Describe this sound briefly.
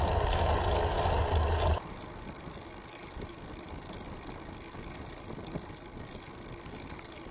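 Wind and road noise on the microphone of a camera riding on a road bicycle.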